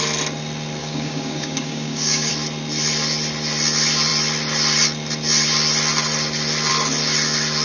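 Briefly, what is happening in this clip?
Laguna Revo wood lathe running with a carbide tool cutting ash, the cuts coming in repeated stretches with short breaks.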